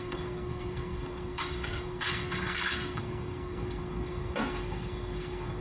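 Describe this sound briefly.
Metal transmission oil pan clanking and scraping against the case as it is shifted into line.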